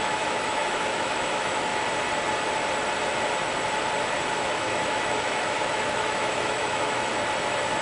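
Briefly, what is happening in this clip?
Steady hiss with a few faint constant tones and no distinct events: recording noise and room tone.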